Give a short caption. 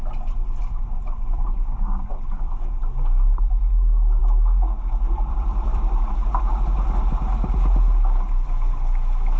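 Boat's engine running steadily with a low rumble.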